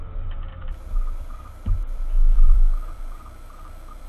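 An Amiga 500 with its hard drive controller being switched off by hand. A low rumble and knocks run under a faint steady whine, with a thump and a sharp click just before two seconds in.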